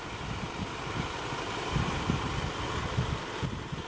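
Diesel engine of a Scania Enviro 400 double-decker bus running as the bus pulls away from the stop, a low uneven rumble with wind buffeting the microphone.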